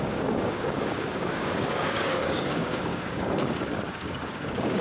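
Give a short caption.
Wind rushing over a helmet camera's microphone on a moving Bajaj Pulsar RS200 motorcycle, with the bike's single-cylinder engine running underneath.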